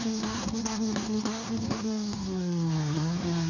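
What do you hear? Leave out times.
Fiat Punto HGT's four-cylinder engine sounding through a Remus aftermarket exhaust. It is held at high revs and repeatedly lets off and climbs back.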